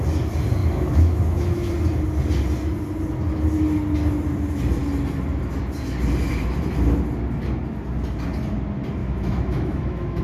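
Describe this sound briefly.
MTR Island Line M-Train running, heard from inside the passenger car: a loud, steady rumble from the wheels and running gear.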